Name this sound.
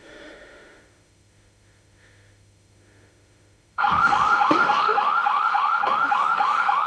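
alarm siren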